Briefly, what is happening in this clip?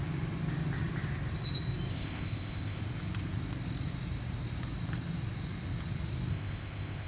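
Steady low outdoor rumble throughout, like distant traffic or wind on the microphone.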